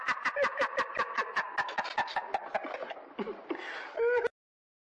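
A person laughing: a fast run of ha-ha bursts, about six a second, that trails off over some three and a half seconds, followed by a brief rising vocal sound just after four seconds.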